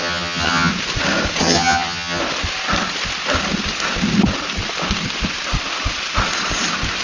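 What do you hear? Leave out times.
Irregular footsteps, scuffs and knocks of a mountain bike being pushed by hand along a wet dirt trail.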